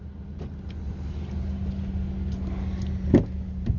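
A car door is opened, with a sharp latch clack about three and a half seconds in over a steady low hum and a few light clicks.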